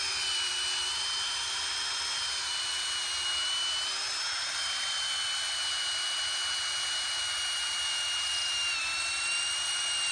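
Battery-powered drill spinning up and running steadily as it bores a hole down through hard-packed soil and layered sedimentary rock, a constant motor whine over the grinding of the bit. The whine dips slightly in pitch about eight and a half seconds in as the drill labours against the rock.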